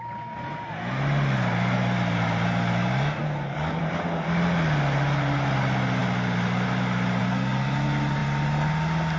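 Diesel engine of a dump truck heavily loaded with oil-palm fruit labouring up a muddy track, throwing dark exhaust smoke. It revs up and gets louder about a second in, dips briefly twice, then keeps pulling hard at a steady pitch.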